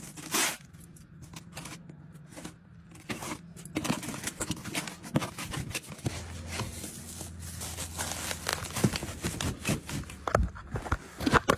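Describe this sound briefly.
A cardboard box being opened and rummaged through by hand, with the packing tearing and crinkling and cardboard scraping.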